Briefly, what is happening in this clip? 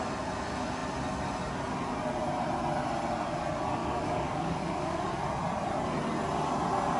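Handheld blowtorch burning with a steady rushing hiss as it heats oil paint on a canvas.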